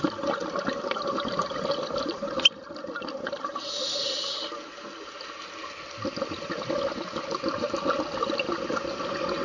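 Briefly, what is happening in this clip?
Scuba diver breathing through a regulator.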